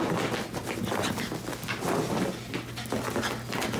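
A Boston Terrier scrambling over carpet after a flirt-pole lure: a run of short scuffling sounds, about three a second, over a steady low hum.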